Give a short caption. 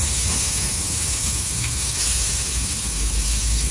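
Shrimp and meat skewers sizzling on a grill as sauce is brushed over them: a steady hiss with a low rumble underneath.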